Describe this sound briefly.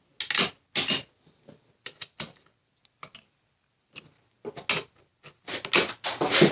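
Hand ratchet wrench clicking in short bursts with pauses between them, as bolts on a 09G automatic transmission case are run down and tightened.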